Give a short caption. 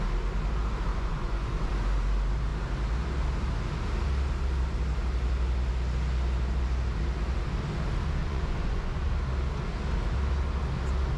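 BMW Z4 convertible under way.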